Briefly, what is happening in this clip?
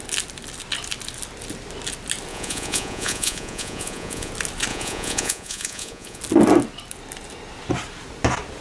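Glue-coated hands kneading torn bread and tacky glue into a sticky dough in a bowl.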